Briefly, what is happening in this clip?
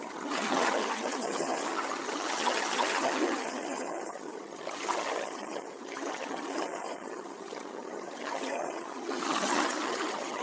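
Steady rush of running water, swelling and easing a little in loudness.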